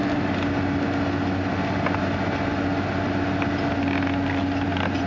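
Caterpillar 320D excavator's six-cylinder diesel engine running at a steady speed as the machine travels on its tracks, with a few faint clicks.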